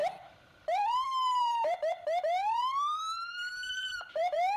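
Police siren sounding a series of rising whoops: a few short quick chirps, one long rising wail that levels off, then more quick chirps near the end.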